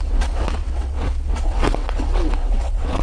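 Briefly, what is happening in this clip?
Close-miked crunching and chewing of ice, many sharp crunches one after another, over a steady low hum.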